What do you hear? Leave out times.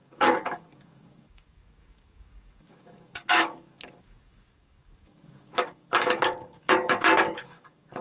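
Hand work on greasy hammer-drill chuck parts: scattered clicks and knocks of metal and rubber parts being handled.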